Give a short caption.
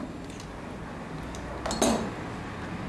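Kitchen utensils clinking against a frying pan and counter: a few light clicks.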